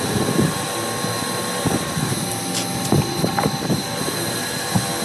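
Electric motor spinning a wire brush wheel while a rusty metal pump part is held against it to scour it clean: a steady motor hum with a scratchy hiss and scattered sharp ticks.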